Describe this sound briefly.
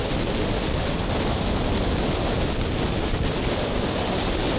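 Wind rushing over the camera microphone during a fast downhill run, mixed with the hiss of sliding over groomed snow.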